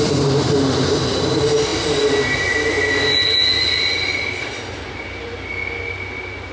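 Loaded molasses wagons of a freight train rolling past, with a rumble that fades over the first few seconds. From about two and a half seconds in, the wheels squeal with a high, steady tone, and the train grows quieter near the end.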